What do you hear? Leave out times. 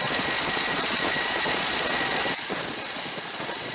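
Jet engines running on a carrier flight deck: a loud, steady roar with a high-pitched turbine whine.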